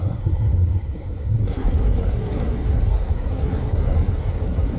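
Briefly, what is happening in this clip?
Metro train running, a steady low rumble heard from inside the carriage.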